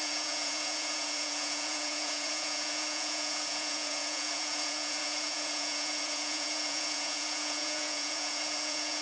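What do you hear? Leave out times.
CNC router spindle running at a steady speed with a constant whine, its engraving bit cutting a relief carving into MDF board with a continuous hiss of cutting.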